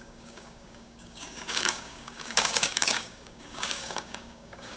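Crunchy churro snack being chewed and its plastic snack bag crinkling, heard as three short bursts of crackling.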